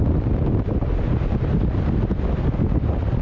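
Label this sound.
wind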